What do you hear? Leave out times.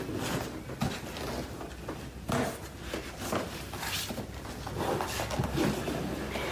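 Cardboard packaging being handled: faint scraping and rubbing of cardboard as an inner box is worked out of its outer carton.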